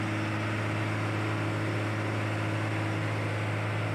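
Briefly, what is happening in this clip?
Boat engine running at a steady speed while underway: a constant low drone with a steady rushing hiss over it.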